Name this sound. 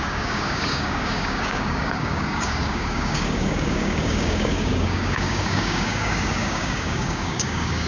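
street ambience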